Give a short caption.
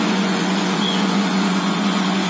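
Kubota MU5501 tractor's four-cylinder diesel engine running steadily with a droning tone while the front loader works.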